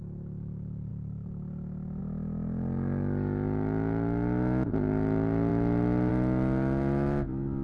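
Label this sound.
motorcycle engine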